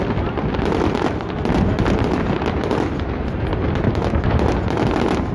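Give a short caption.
Aerial fireworks bursting in a dense, near-continuous barrage of bangs and crackles, one burst on top of the next.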